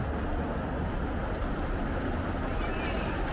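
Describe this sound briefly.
Steady wind rumble on the microphone and street noise from riding an electric bike, with faint rattling clicks.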